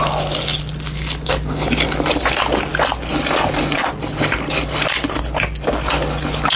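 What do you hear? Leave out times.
Close-miked chewing of pizza crust.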